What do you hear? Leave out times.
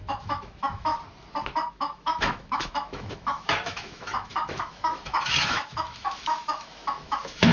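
Chickens clucking close by, mixed with a shovel scraping and scooping feather-strewn litter off a hard coop floor in quick, uneven strokes.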